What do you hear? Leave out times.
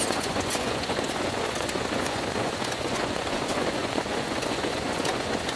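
Heavy rain falling steadily, a dense even hiss, with a few sharp clicks scattered through it.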